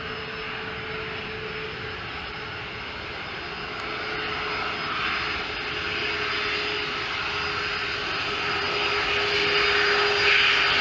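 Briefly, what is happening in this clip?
Boeing 767-300 freighter's twin General Electric CF6 turbofans running as it taxis along the runway, growing steadily louder as it approaches and passes close by. A steady whine runs through the engine noise and sinks slightly in pitch.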